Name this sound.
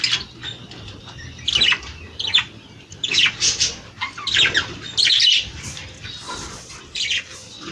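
budgie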